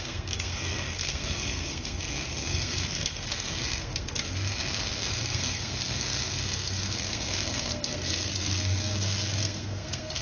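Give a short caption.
BMW E92 328i's inline-six running through a catless exhaust: a low drone that swells and eases several times under a steady hiss.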